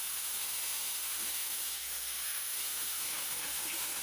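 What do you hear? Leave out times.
Kitchen faucet running into a stainless steel sink while a long-haired cat is rinsed under the stream.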